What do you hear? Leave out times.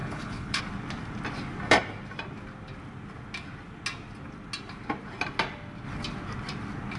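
Wooden spatula stirring chicken, potatoes and onions in a stainless steel pan, knocking and scraping against the pan at irregular intervals.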